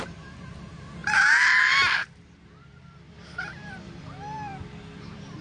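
A baby's loud, high-pitched squeal lasting about a second, followed a little later by a few soft, short coos.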